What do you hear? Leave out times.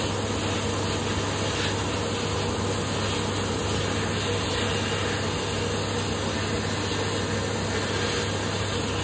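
Abrasive blasting in a sandblast cabinet: a steady hiss of compressed air and grit, over the even hum of an air compressor running.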